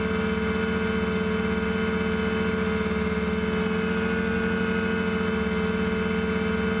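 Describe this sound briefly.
Multicopter's electric motors and propellers whining steadily while hovering, heard from the camera on the aircraft itself.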